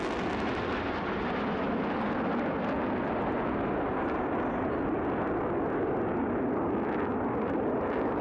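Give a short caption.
Jet engine noise of F/A-18 Hornet fighters flying low past.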